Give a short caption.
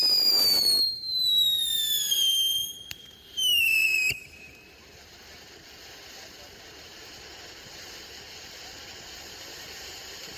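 Phantom Fireworks Iron Eagle fountain burning.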